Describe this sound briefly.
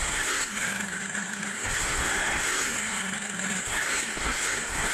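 SH .21C two-stroke nitro glow engine in a 1/8 scale buggy, running on the bench.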